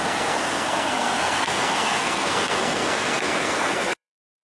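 Ocean surf washing steadily on a beach, with a few faint clicks. It cuts off suddenly about four seconds in.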